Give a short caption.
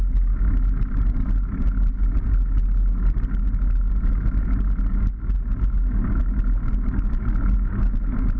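Mountain bike riding noise picked up by an action camera: knobbly tyres rolling on a rough lane and wind buffeting the microphone.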